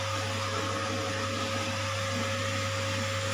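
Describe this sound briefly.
Pet grooming forced-air dryer blowing through its hose onto a dog's coat: a steady rush of air with an even motor whine and low hum that never changes.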